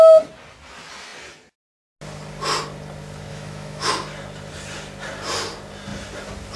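A short pitched tone slides upward and stops. After a brief silence, a person's breathing comes in soft noisy breaths about every second and a half, over a steady low hum.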